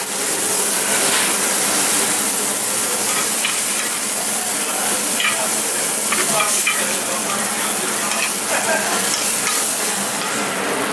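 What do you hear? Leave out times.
Meat and leeks sizzling in duck fat in a stainless steel frying pan, a steady hiss with scattered light clinks of tongs against the pan.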